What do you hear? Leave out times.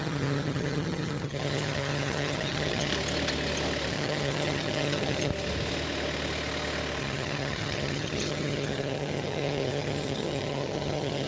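Mahindra 575 DI tractor's four-cylinder diesel engine running steadily at working speed while pulling a soil-levelling implement.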